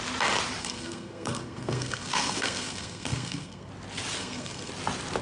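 Plastic bubble wrap crinkling and rustling as it is handled and pulled off a boxed drawing tablet, with several sharp crackles; the loudest come about half a second and two seconds in.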